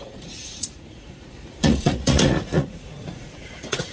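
Handling noise from a lip gloss tube being worked open: a light click about a second in, then a quick run of louder clicks and knocks around two seconds in, with quiet room tone between.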